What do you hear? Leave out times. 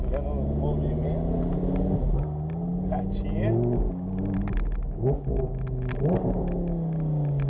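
Audi R8's mid-mounted engine running while the car drives, its pitch climbing and falling several times as it revs up and eases off, over a steady low rumble.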